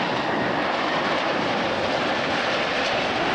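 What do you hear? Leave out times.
Jet noise from a British Airways Airbus A380's four Rolls-Royce Trent 900 turbofans as the airliner passes low on landing approach, with a whistling fan whine that glides in pitch.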